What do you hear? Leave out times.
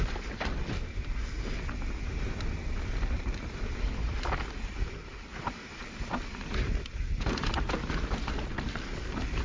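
Mountain bike riding fast down a rocky dirt singletrack: tyres rolling and crunching over dirt and rock, with frequent sharp knocks and rattles from the bike as it hits bumps. A steady low rumble of wind on the microphone runs underneath.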